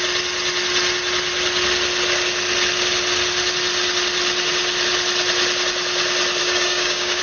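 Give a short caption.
Power drill running steadily at one pitch as its bit grinds a hole into a glass bottle, with a stream of water from a hose nozzle splashing onto the cut to keep it cool.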